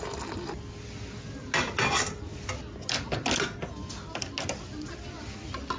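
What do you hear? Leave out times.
Hot water poured from a camping pot into a stainless steel mug.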